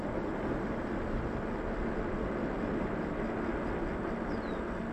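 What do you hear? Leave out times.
Whine of an e-bike's electric motor, rising in pitch as the bike picks up speed, holding steady.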